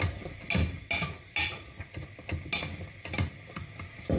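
Metal spoon knocking and scraping against the inside of a steel pressure cooker while onion-tomato masala is stirred and fried in it: irregular sharp clicks, about one a second, with a quick pair near the end.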